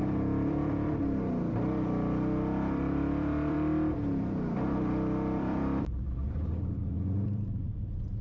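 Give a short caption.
El Camino's carbureted engine running while driving.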